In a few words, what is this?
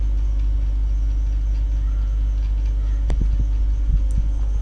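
rumble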